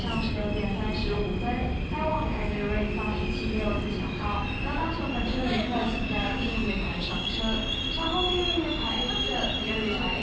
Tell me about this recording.
in the station platform, Station information broadcast, The train passed